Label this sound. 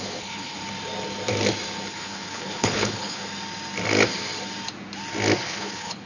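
electric screwdriver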